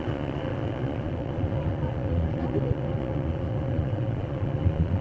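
Low, steady drone of the engines of purse-seine fishing ships moving out of the harbour, with a faint steady hum running through it.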